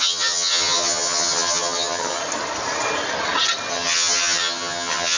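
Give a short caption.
Sliced ginger frying in hot oil in a wok: a steady sizzle with irregular crackles and pops.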